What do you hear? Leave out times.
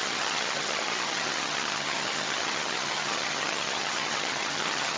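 Steady rain falling on rainforest foliage, an even hiss throughout.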